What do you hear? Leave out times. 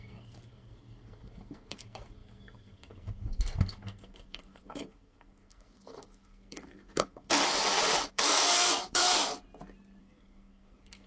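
Kitchen handling noise from a plastic hand-blender chopper and cheesecloth.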